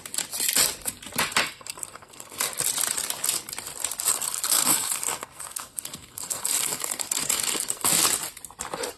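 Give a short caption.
Clear plastic wrapping sheet crinkling and rustling in irregular crackles as it is pulled and peeled off a cardboard box.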